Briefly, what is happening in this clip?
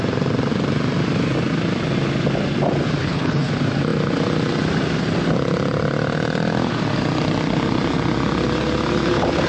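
Hero XPulse 200 4V single-cylinder motorcycle riding along the road: steady engine running under a heavy rush of wind on the microphone.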